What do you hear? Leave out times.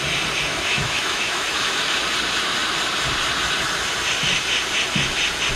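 A few low knocks and handling bumps.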